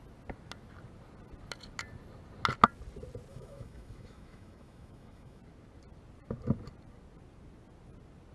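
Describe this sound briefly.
Sharp knocks and clicks from fishing gear being handled on a concrete seawall.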